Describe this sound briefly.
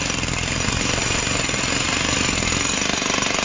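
Milwaukee M18 Fuel cordless rotary hammer in chisel mode, hammering continuously into a thick, hard old concrete foundation reinforced with steel mesh, breaking it out.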